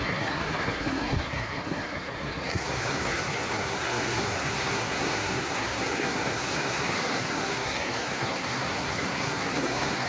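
Heavy rain pouring down in a dense, steady hiss. There is one short thump about a second in, and the hiss turns brighter about two and a half seconds in.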